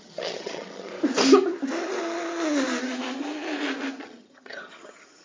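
A long fake fart noise blown through the lips into cupped hands, lasting about three seconds: it starts with a sharp blast and then buzzes on, sagging slightly in pitch before it dies away.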